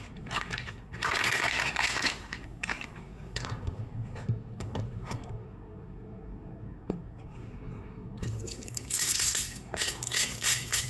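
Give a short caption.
Hands handling plastic candy packaging: separate bursts of crinkling, tearing and plastic clicks as a Mentos gum bottle is opened.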